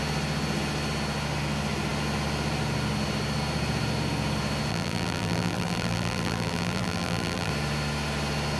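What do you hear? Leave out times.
Woodshop machine motor running steadily with a constant low hum.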